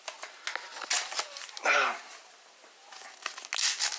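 A taped-up paper mailing envelope being torn open by hand: a few short rips and crinkles, with the loudest rip just before the end.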